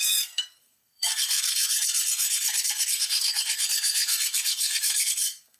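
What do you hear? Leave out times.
Hand file scraping across the edges of a cut steel tube piece, deburring it in repeated strokes.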